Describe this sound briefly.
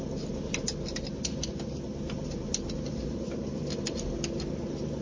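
Metal wrench clinking and ticking on the mounting nuts of a new truck starter motor as it is bolted up, in short irregular clicks. A steady low hum runs underneath.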